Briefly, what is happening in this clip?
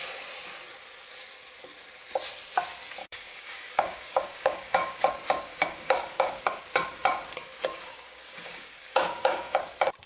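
Ground bison sizzling as it browns in an enamelled Dutch oven, with a wooden spoon stirring and breaking up the meat.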